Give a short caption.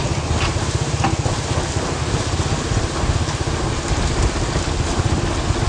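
Satay skewers sizzling over a charcoal grill, with a steady hiss and scattered sharp clicks.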